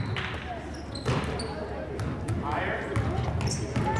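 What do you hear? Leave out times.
Basketball dribbling on a hardwood gym floor, with the talk and shouts of spectators and players echoing in the gymnasium.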